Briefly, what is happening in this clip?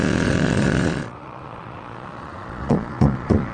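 Motorcycle engine running steadily under way, cutting off abruptly.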